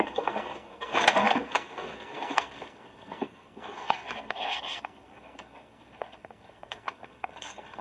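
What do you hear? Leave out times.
Footsteps crunching and scraping over a floor littered with debris and broken glass, coming in irregular clusters with a few louder crunches.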